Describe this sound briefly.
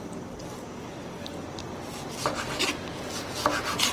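Chef's knife chopping salmon on a wooden cutting board: irregular knocks and scrapes of the blade against the board as the fish is minced small.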